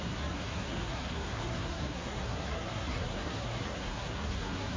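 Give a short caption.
Wide waterfall rapids: white water rushing over and between rocks, a steady, deep rushing noise that does not let up.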